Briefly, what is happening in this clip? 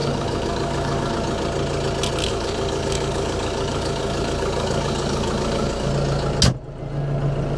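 Arbos 3055 tractor's diesel engine running steadily under load while pulling a disc harrow.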